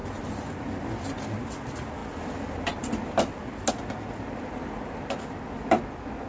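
A handful of sharp clicks and light knocks from fishing rods being slotted into a metal wall-mounted rod stand. They start about two and a half seconds in, come irregularly, and the loudest is near the end.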